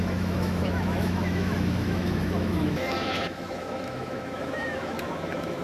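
Steady low hum of carnival machinery that cuts off about three seconds in with a brief hiss, leaving fainter steady tones, amid crowd chatter.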